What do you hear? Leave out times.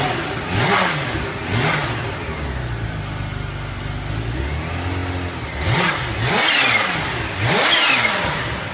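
Kawasaki Ninja H2 Carbon's supercharged 998 cc inline-four idling steadily.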